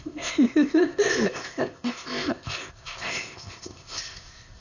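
A run of short rising-and-falling vocal sounds, then a set of keys jingling as they are fished out of a bag near the end.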